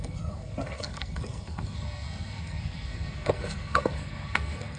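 Wooden spatula stirring a thick curry in a steel pressure cooker pot, with a few light knocks against the pot in the second half over a low steady hum.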